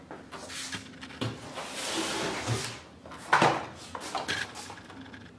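Cardboard boxes of a ring light and a tripod being handled and shifted: a scraping rustle of cardboard about one and a half seconds in, and a few knocks, the loudest about three seconds in.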